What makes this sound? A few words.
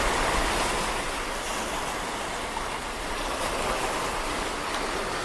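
wind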